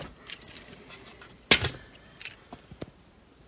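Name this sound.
car door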